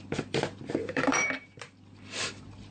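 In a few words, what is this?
plastic container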